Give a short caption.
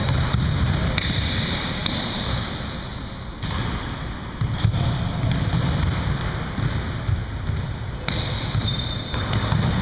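Basketball being dribbled on a hardwood gym floor during a game: repeated bounces among players' footsteps, with voices calling out.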